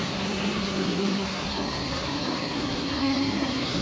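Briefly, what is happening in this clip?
Diesel engine and hydraulics of a Caterpillar 315D L hydraulic excavator working as it digs, swings and loads a dump truck: a steady engine drone whose tones strengthen and fade as the arm works.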